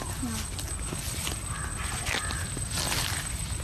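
Footsteps on dry leaf litter and ground: a few scattered crunches and clicks over a low steady rumble.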